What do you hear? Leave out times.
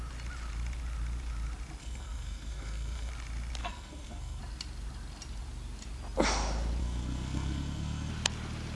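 Massey Ferguson 35 tractor engine running steadily while plowing snow, its pitch rising and falling as the load changes.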